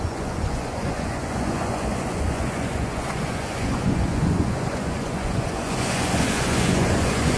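Small sea waves washing in the shallows at the shore, with wind buffeting the microphone. The surf grows louder from about five and a half seconds in.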